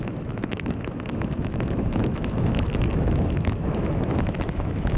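Hurricane wind buffeting the microphone in a loud, steady rumble over breaking surf, with rain spattering the camera in many short ticks.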